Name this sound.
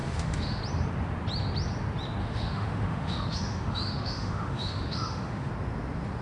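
bird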